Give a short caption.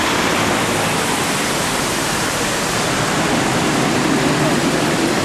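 City street traffic: cars, a van and a motor scooter passing close by, heard as a steady rush of road noise.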